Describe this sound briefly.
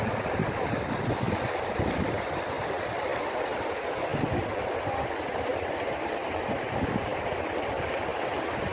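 Steady rushing splash of lake fountain jets spraying water up, with people's voices in the background.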